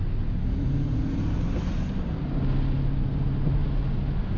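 Pickup truck engine pulling away, its note rising about a second in and then holding steady as the truck drives on, heard from inside the cab with road and wind noise through the open side window.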